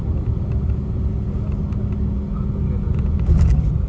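Bus driving on the road: a steady low engine and road rumble, with a brief clatter about three and a half seconds in.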